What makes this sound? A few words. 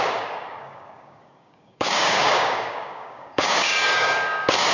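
pistol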